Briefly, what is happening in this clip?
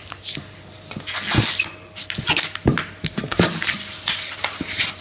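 Inflated latex twisting balloon being handled and knotted at its neck: rubber rubbing and squeaking under the fingers, with a run of short sharp clicks and snaps.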